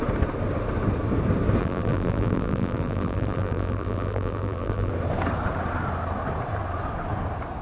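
Honda CB500F's parallel-twin engine running steadily while riding, with road and wind noise. The engine note slowly grows quieter toward the end.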